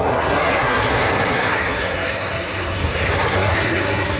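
Electric passenger train of double-deck coaches passing close at speed: an even rush of steel wheels on rail and moving air that swells quickly, is loudest about a second in, then holds steady as the coaches roll by.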